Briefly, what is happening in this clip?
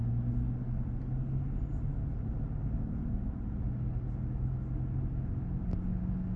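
Car engine idling with a steady low hum, heard from inside the car.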